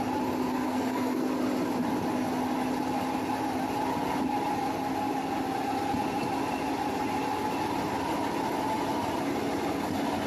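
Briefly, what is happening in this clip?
Motorodillo, a handmade rail trolley driven by a motorcycle engine, running steadily along the track: the engine's steady drone mixed with the rumble of its wheels on the rails, with a few faint clicks.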